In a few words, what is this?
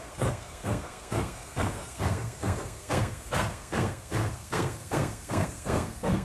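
steam locomotive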